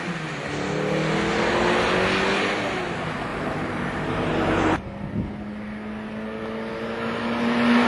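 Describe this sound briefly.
Twin-engine Peugeot 205 with two Mi16 16-valve engines revving.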